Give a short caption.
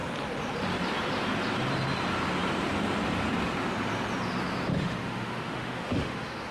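Town street ambience with road traffic.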